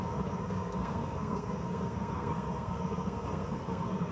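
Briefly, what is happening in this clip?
Homemade used-oil burner stove running with its electric blower fan. The air and flame make a steady rushing noise with a constant motor hum.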